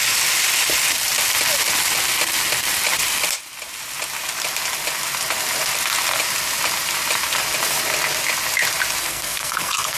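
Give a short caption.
Diced tomatoes, peppers and onion sizzling in oil in a frying pan while being stirred with a wooden spatula.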